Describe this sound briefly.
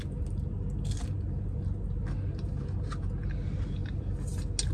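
A person chewing and biting into breaded fried chicken, with occasional soft crunches, over a steady low hum.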